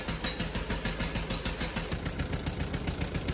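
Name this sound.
tractor engine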